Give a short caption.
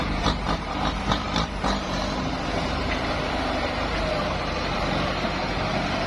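Kubota M8540 tractor's four-cylinder diesel engine running steadily under working load.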